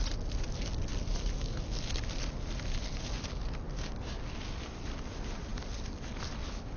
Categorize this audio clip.
Soundscapes > Nature